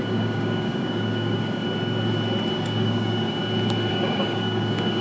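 Steady cabin noise of a jet airliner taxiing: engines at idle and the cabin air system make an even low hum with a faint high whine on top, holding level throughout.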